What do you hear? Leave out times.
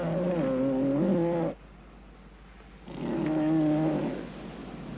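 Northern elephant seals calling.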